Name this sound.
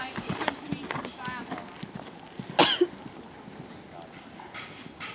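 horse hooves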